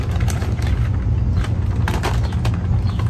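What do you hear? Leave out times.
Cardboard box flaps and paper packing handled as a boxed model train passenger car is unpacked: scattered crinkles, scrapes and light taps over a steady low hum.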